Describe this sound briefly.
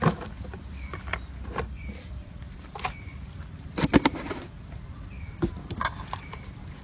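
Clicks and knocks of a glass jar, its plastic lid and utensils being handled beside a mixing bowl.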